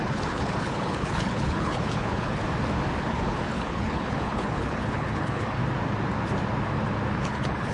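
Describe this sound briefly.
Steady low outdoor rumble, with faint crinkles of a plastic zip-top bag being handled.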